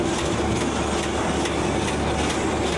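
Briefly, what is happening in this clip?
Double-track soap wrapping machine running, its feed and wrapping mechanism giving a steady, rapid mechanical clatter.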